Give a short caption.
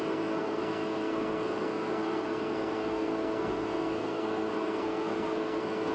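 Steady hum and drone of a 2017 Jeep Renegade Trailhawk's 2.4-litre four-cylinder engine idling, holding two steady tones.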